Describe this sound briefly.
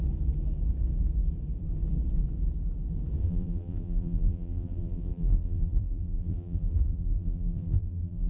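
Airbus A319 jet engines running, heard inside the cabin from a seat over the wing, as a steady loud low rumble, together with the noise of the aircraft rolling along the ground.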